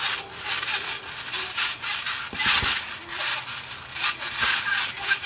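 Trampoline springs creaking in a repeated scraping rhythm as people bounce on it, with a couple of dull thuds from bodies landing on the mat, the heaviest about two and a half seconds in.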